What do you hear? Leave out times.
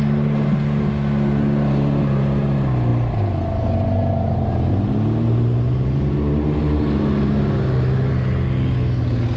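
A side-by-side UTV's engine running under varying throttle. Its pitch falls and climbs several times.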